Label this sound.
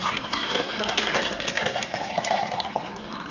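pouring water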